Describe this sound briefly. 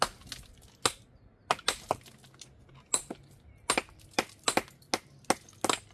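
Steel hammers striking and chipping stone, and stones clacking against each other as they are handled and set into a dry-stone wall.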